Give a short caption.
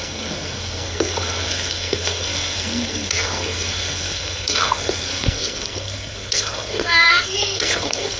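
Pork frying in a metal kadai, a steady sizzle.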